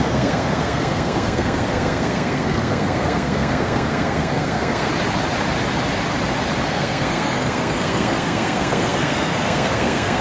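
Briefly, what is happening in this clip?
Steady rush of fast-flowing water from a mountain river or falls, an even roar with no break.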